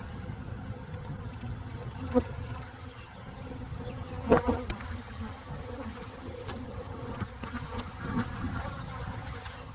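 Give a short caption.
Honeybees buzzing around an open hive, a steady hum, with a few sharp knocks and clicks from wooden frames being handled in the hive box.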